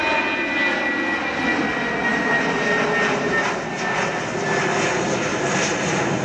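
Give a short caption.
Twin turbofan engines of an Aegean Airlines Airbus jet at takeoff power during the climb-out: a loud, steady jet roar with whining tones that slowly fall in pitch as the aircraft passes and draws away.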